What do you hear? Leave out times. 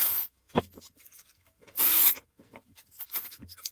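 Hand-tool and parts-handling noises from work on a small ATV engine: scattered light clicks and knocks.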